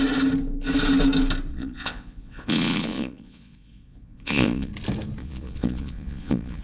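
Cordless impact wrench (Milwaukee M18 Fuel) running on bolts under a car. It runs in one long buzz of about two and a half seconds, then shorter bursts with a brief pause near the middle.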